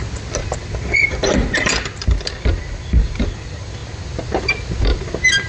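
Keys jingling and light metallic clinks, with a few soft knocks, as a padlocked shed door is about to be unlocked.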